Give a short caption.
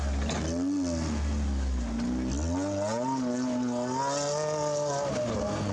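Modified Maruti Suzuki Gypsy's engine revving hard and dropping back again and again.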